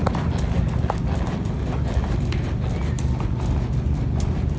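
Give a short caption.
Hoofbeats of a ridden horse moving over soft dirt arena footing, heard as scattered, irregular light clicks over a steady low hum.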